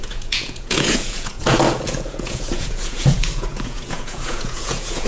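Cardboard shipping case being torn open by hand: the flaps rip and scrape in short, irregular rustling bursts, with a sharp snap about one and a half seconds in.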